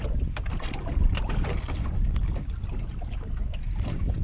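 Wind noise on the microphone and water against the hull of a small open boat. Scattered light clicks and taps come from fishing line and a hook being worked free of a caught fish.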